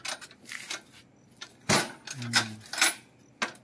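Irregular metallic knocks, clinks and rattles from hands handling the steel rods and racks of a street-food cart loaded with groceries. The loudest clatters come about two and three seconds in.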